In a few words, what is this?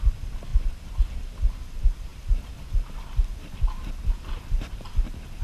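horse hooves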